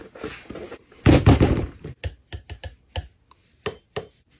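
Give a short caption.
Palette knife scraping and tapping against a paint palette as thick paint is mixed and spread: scattered sharp clicks and soft scrapes.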